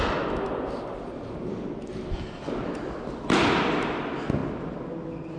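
Two loud cricket bat strikes on the ball, one right at the start and one about three and a half seconds later, each ringing out in a long echo that fades over about a second. A smaller knock follows soon after the second strike.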